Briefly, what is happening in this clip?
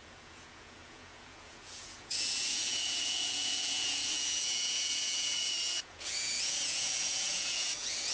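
Power tool motors running.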